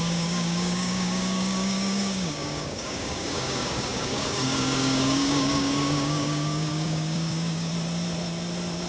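Yamaha YXZ1000R side-by-side's inline three-cylinder engine running under load at trail speed, over a steady noise of tyres on the dirt trail. The engine note drops about two and a half seconds in, then climbs slowly as the vehicle speeds up.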